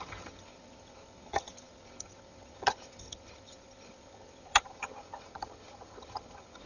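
A few light clicks and taps of a screwdriver and pliers against the metal parts of a laser engraver frame during assembly, over a faint steady hum.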